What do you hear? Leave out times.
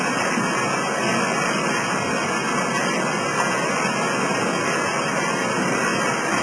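Belt-driven frame saw and its shafting and drive belts running, powered by an old electric motor.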